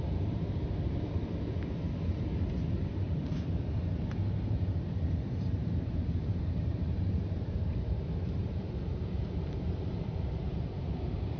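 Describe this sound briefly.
Automatic car wash running over the car, heard from inside the cabin: a loud, steady rumble of rotating brushes and water spray on the body and windscreen, with a few light ticks.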